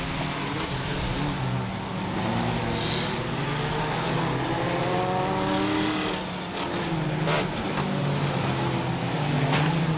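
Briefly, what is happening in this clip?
Several banger race cars running together, their engines rising and falling in pitch as they rev, with a few short knocks in among them.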